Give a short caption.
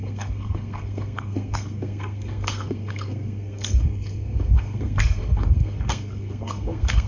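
Close-miked chewing of rice in coconut-chili gravy eaten by hand, with many small wet mouth clicks.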